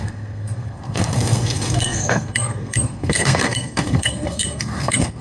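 Metal parts clinking: about a dozen irregular sharp, ringing metallic clinks, starting after a quiet second or so. They come from work on a motorcycle's rear wheel, chain and sprocket.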